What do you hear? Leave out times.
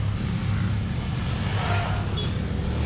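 Off-road motorcycles riding past one after another on a dirt track, their engines revving up and down through throttle and gear changes.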